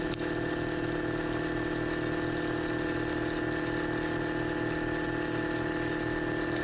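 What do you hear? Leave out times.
A motor-driven machine running steadily with an even, low pulse and a constant pitch that does not change. A few faint metal clicks from hand tools can be heard over it.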